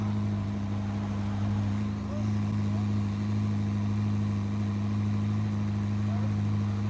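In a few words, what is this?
car engine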